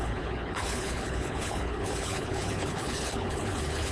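Eating sounds: chewing, with a spoon scraping rice and brushing the plastic-covered plate in several short bursts, over a steady background hiss.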